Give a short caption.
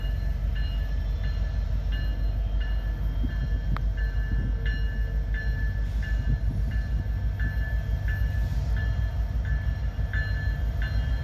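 Diesel freight locomotives approaching with a low engine rumble that grows louder as the train nears, and a bell ringing in a steady repeating rhythm over it.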